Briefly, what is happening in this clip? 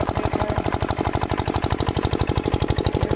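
Single-cylinder diesel engine of a farm irrigation pump set running steadily, with a rapid, even chugging from its exhaust. Water rushes from the pump's outlet beneath it.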